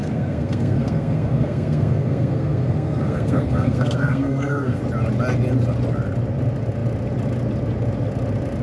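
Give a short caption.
Semi truck's diesel engine running steadily under way, heard from inside the cab as a continuous low drone.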